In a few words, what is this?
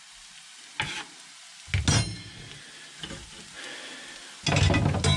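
knife chopping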